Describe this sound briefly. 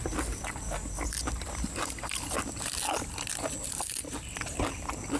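A person chewing crisp raw lettuce and spicy chicken-feet salad close to the microphone: a fast, irregular run of crunches and wet mouth sounds.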